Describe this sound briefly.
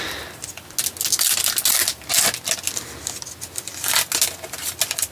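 A trading-card pack wrapper being torn open and crinkled by hand: an irregular run of short, sharp crackles and rustles.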